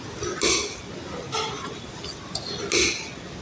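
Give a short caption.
Pizza-cutter wheel cutting rolled-out yeast dough into a spiral strip on a wooden table: faint.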